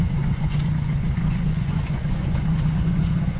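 Dinghy outboard motor idling steadily with a low, even hum.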